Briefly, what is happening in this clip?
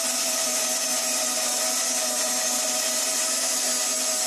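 Electric portable bandsaw mill running, its band blade cutting lengthwise through a weathered wooden beam. The sound is a steady, even hum with a strong hiss of the cut over it.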